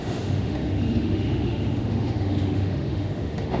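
Steady low background hum of the room, with no distinct sounds over it.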